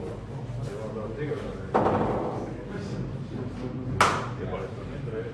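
Billiard balls being played on a boccette table: a sudden knock about two seconds in, then a sharp, louder clack of ball striking ball about two seconds later, over a low murmur of voices in the hall.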